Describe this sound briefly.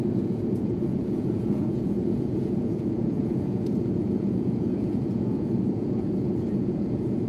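Steady airliner cabin noise heard from a window seat: the jet engines and the airflow over the fuselage make an even, low drone.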